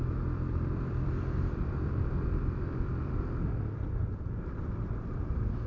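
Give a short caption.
KTM Duke 250's single-cylinder engine running steadily as the loaded bike is ridden uphill, over a steady rush of wind and road noise.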